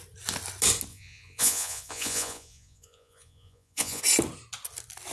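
Old paper being handled: yellowed newspaper and brittle ring-binder pages rustling and crinkling in several separate bursts, with a sharp snap about half a second in.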